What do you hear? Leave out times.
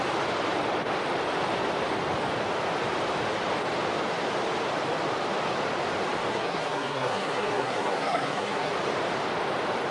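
Heavy surf: huge waves breaking against rocky cliffs, a steady, unbroken rush of crashing water and spray.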